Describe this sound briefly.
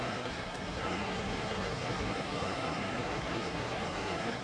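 Whitewater of a mountain creek at peak flow, rushing and cascading over granite boulders.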